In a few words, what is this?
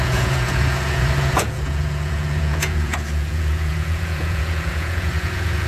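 truck engine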